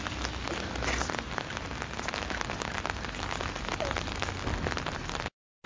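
Steady rain hiss full of small crackling drops, with a low rumble underneath during the first part. The sound cuts out completely for a split second about five seconds in, then returns quieter.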